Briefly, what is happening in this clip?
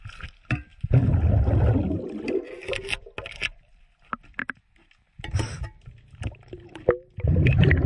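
Scuba regulator breathing underwater: long hissing inhalations alternating with three loud, low, bubbling exhalations, with scraping and clicking of a wrench on the sterndrive's fittings.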